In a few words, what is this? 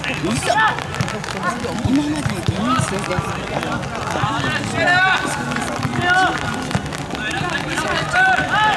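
shouting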